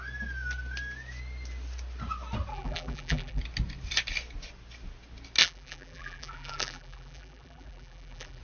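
Sticky tape being pulled, torn and pressed down by hand, with scattered clicks and crackles. A few short chirp-like pitched calls are heard, one rising over about a second and a half near the start.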